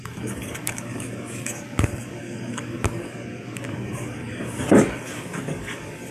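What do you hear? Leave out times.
Handling noise in a quiet room.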